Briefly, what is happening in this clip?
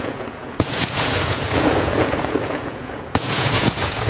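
Daytime fireworks: aerial shells bursting with loud bangs, each trailing off in a long rolling echo.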